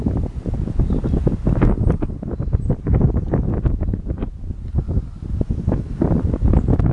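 Wind blowing across the camera's microphone, a loud, uneven low buffeting that rises and falls in gusts.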